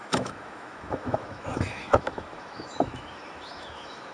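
A series of sharp knocks and thumps as a caught smallmouth bass is handled in a canoe and released over the side, the loudest about two seconds in.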